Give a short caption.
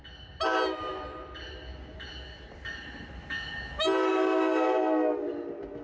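An NJ Transit MultiLevel cab car's horn sounding as the train approaches.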